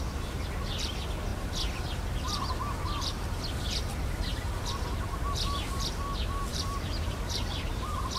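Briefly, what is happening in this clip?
A flock of small birds chirping busily.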